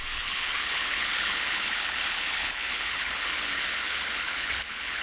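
Marinated lamb sizzling steadily on a hot grill.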